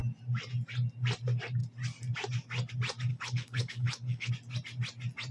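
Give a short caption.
Smooth-coated dachshund chewing and rooting at its paw and the bedding: rapid, irregular scratchy clicks.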